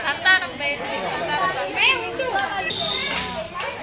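Several people talking at once in overlapping, indistinct chatter.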